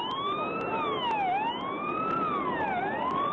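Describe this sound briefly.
Emergency vehicle siren wailing.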